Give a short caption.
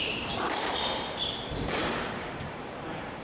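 A squash rally.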